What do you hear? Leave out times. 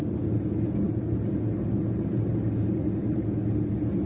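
A car driving along, its engine and tyre noise making a steady low drone.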